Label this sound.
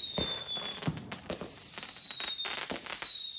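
fireworks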